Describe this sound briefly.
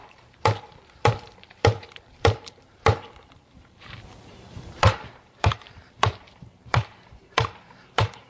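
Wooden baton knocking on the spine of a TOPS El Chete, a quarter-inch-thick 1095 steel cleaver-knife wedged in a log, driving it through very tough wood.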